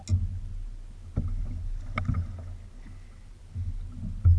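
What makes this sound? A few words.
kayak hull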